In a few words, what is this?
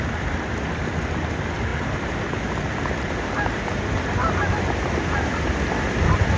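geese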